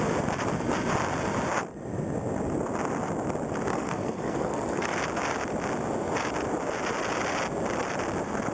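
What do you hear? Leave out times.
Onboard sound of an FPV Raptor RC plane in flight: wind rushing over the camera with the electric motor and pusher propeller running.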